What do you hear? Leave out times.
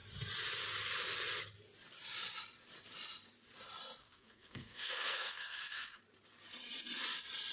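Thin plastic food bags rustling and crinkling as a hand rummages through them, in irregular bursts with a few short dull bumps among them.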